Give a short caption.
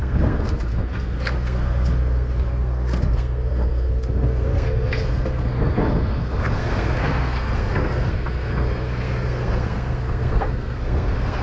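Steady low hum of the boat's engine, under wind buffeting the microphone and waves splashing along the hull.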